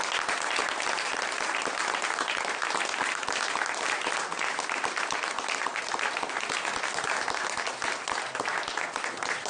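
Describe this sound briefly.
Audience applauding.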